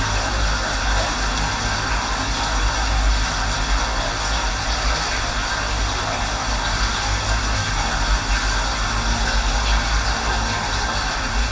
R. Igreja, Seixezelo, Portugal - Source of river Febros
Recording made at the source of the river Febros, in the place we have water falling into a stone tank, and in the case of this record, the recorder was placed inside a ventilation pipe existing on the site.
Porto, Portugal, February 2022